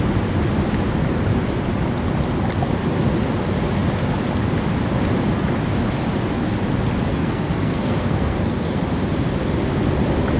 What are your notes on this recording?
On the coast, Waves and tides, Zoom H2n MS +XY